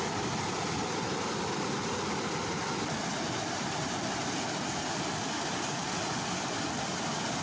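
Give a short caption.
Rainforest river rushing over rocks and small falls: a loud, steady rush of water.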